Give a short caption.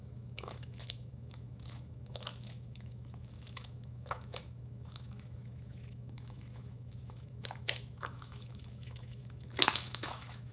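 Hands kneading, pressing and stretching glossy slime mixed with glitter slime: irregular squishy clicks, pops and crackles.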